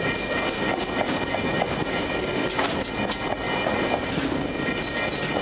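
Container wagons of a freight train rolling past at a steady speed, giving a continuous rumble with irregular clicks from the wheels passing over the rail joints.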